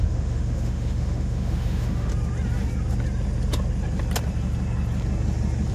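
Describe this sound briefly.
Kia Pregio van's engine running steadily, heard from inside the cab, with a few faint clicks.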